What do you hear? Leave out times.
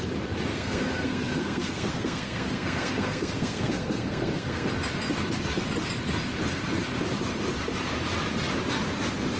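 Freight train passing close by.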